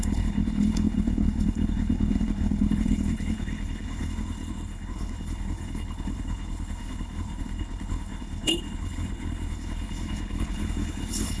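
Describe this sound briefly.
A 1999 Yamaha FZS600 Fazer's 600 cc inline-four idling through an aftermarket Laser silencer.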